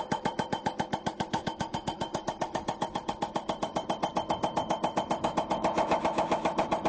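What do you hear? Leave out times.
Excavator-mounted hydraulic breaker hammering its chisel into rock with a rapid, even run of blows.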